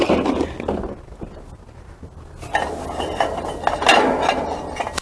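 Metal gas-grill parts clinking and clanking against each other and a galvanized tub as they go into soapy soaking water, with a run of clanks in the second half and the sharpest about four seconds in.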